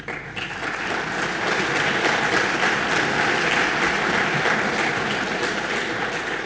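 Audience applauding, the clapping swelling over the first couple of seconds and dying away near the end.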